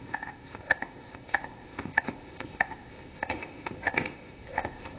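Hand pump sprayer being pumped: a click with a short squeak on each stroke, about three strokes every two seconds.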